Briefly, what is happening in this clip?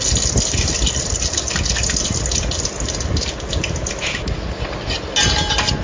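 Peanuts frying in hot oil in a steel pot, with a steady sizzle.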